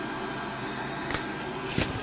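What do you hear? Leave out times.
Steady hiss of a hot-air rework station's airflow while a replacement ceramic capacitor is soldered onto a laptop motherboard in place of a shorted one.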